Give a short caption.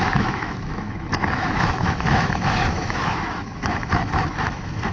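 Electric motor and gears of a 1/16-scale Traxxas RC car whining and buzzing, heard from a camera riding on the car, with tyre noise from the pavement.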